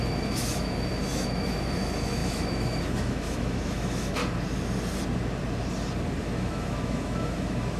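Hose-fed tailor's steam iron pressing a suit jacket: a few short hisses of steam, the first about half a second in, over a steady low machine hum. A single sharp click about four seconds in.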